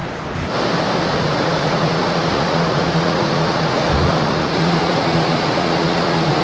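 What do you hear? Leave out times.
Steady rush of wind and sea water along a moving ferry's hull on the open deck, with wind buffeting the microphone and a faint steady low hum from the ship underneath.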